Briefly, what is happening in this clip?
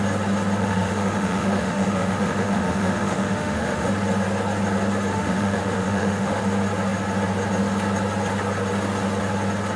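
Metal-cutting bandsaw running on its high speed setting, its blade cutting slowly down through a cast aluminium alloy car wheel rim.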